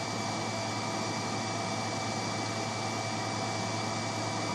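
Steady whir of a Solidoodle Press 3D printer's cooling fan running, a thin high whine over a low hum.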